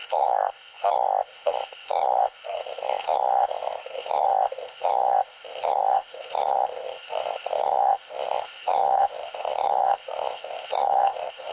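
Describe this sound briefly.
Male blunt-headed burrowing frog (Glyphoglossus molossus) giving its mating call, a short low croak repeated over and over in a steady, even series.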